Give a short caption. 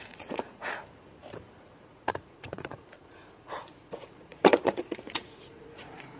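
Scattered metallic clinks and knocks of hand tools and car parts being handled during brake reassembly.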